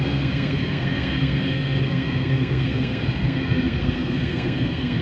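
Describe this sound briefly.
Long freight train of hopper wagons rolling past: a continuous rumble of wheels on rail, with a steady hum whose pitch sinks slightly over time.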